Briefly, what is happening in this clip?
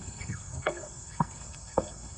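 A wooden spatula stirring and scraping a thick, damp masala paste around a metal kadai, with scattered clicks and scrapes.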